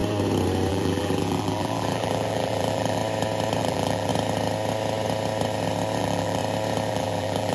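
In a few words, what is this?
chainsaw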